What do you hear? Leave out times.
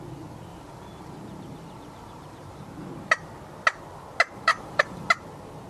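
Wild turkey calling.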